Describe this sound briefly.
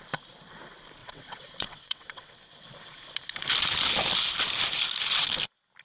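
Seawater splashing and rushing over a bodyboard and the action camera close to it in the surf.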